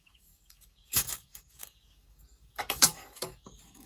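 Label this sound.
ferro rod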